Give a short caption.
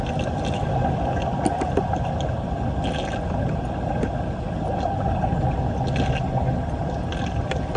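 Floodwater draining down a cleared storm drain through a whirlpool: a steady rushing gurgle with faint scattered splashy ticks. The flow shows the drain is now unclogged.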